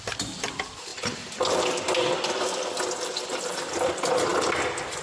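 A few sharp clicks as the old water pump is wiggled loose. About a second in, a steady stream of engine coolant starts running out past the loosened pump into a catch pan below.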